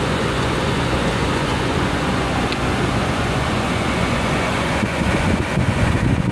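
Steady rushing noise, with a few low thumps in the last couple of seconds, the loudest just before the end.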